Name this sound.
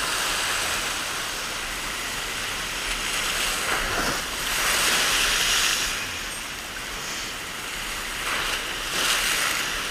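ocean waves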